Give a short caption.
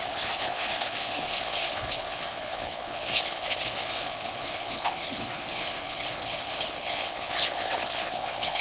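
Compressed-air blow gun blowing grime and grease out of a mower deck's idler tensioner pivot, in repeated hissing blasts of varying length, over a steady hum.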